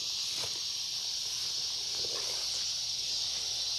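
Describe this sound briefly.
A steady chorus of insects, crickets or similar, a continuous high-pitched hiss, with a faint rustle or two of movement through the grass.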